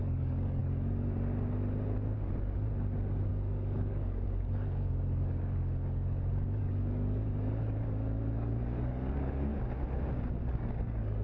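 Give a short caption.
BMW R1200GSA's boxer-twin engine running on a gravel road, its pitch dropping and rising several times as the throttle is closed and opened. A steady hiss of tyre and wind noise runs underneath.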